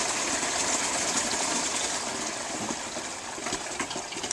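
Water poured from a 20-litre bucket through a cloth filter into a plastic barrel, a steady rush of falling water that gradually fades as the bucket empties, with a few light knocks near the end.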